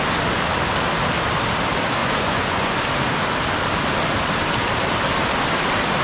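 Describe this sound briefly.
Fast-flowing river in full spate.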